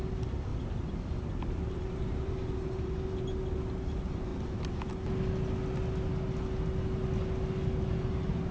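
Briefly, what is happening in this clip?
Steady low rumble of a ferry under way heard from inside its passenger decks.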